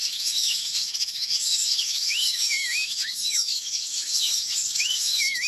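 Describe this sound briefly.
Bird-lure recording of agitated wild birds: a dense, continuous chorus of many small birds twittering and chirping at high pitch.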